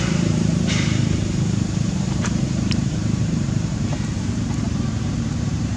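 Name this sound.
engine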